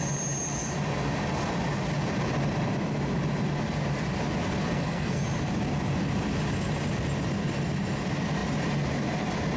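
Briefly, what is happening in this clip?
A train's cars rolling past at steady speed, with continuous wheel-on-rail noise and brief high-pitched wheel squeals.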